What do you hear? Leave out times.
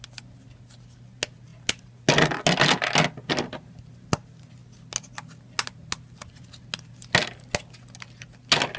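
Thin slabs of bar soap being snapped and crushed by hand: sharp cracks scattered throughout.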